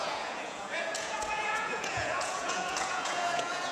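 Spectators and coaches shouting over one another in a large, echoing sports hall during a judo bout, with repeated sharp slaps and thuds from the fighters' bare feet and bodies on the mat.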